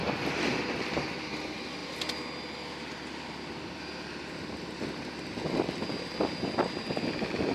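Steady whining hum from a parked Boeing 737-800 on the stand. A few short bursts of noise come near the start and again near the end.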